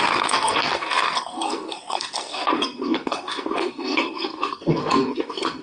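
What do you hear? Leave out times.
Deep-fried croquettes with a coarse breadcrumb crust being bitten and chewed close to the microphone: continuous crisp crunching and chewing.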